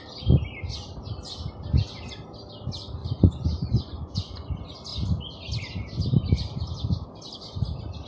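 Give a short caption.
A large flock of small birds chirping at once, a dense, continuous chatter of many overlapping short calls.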